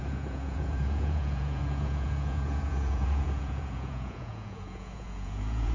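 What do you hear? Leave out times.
Caterpillar D6R XL bulldozer's diesel engine running under load while dozing soil: a steady low drone whose pitch shifts a little.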